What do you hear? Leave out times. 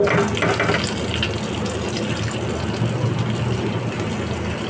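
Flour-coated chicken pieces sizzling steadily in hot frying oil.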